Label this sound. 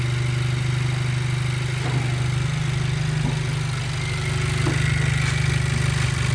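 car engine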